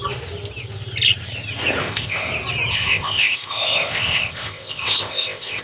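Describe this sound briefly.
A flock of chickens clucking.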